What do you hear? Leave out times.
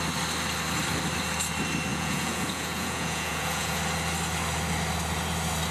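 Case IH Magnum 335 tractor's diesel engine running steadily under load as it pulls a seed drill through the soil.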